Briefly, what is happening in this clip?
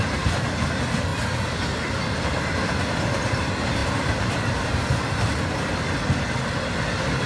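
Norfolk Southern freight train passing close by.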